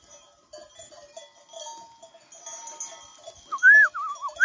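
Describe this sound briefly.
Bells on a grazing flock of sheep clinking steadily.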